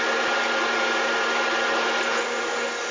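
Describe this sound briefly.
SawStop table saw running steadily, its blade crosscutting a wooden board pushed through on a crosscut sled.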